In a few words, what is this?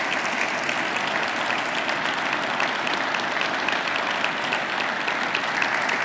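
applause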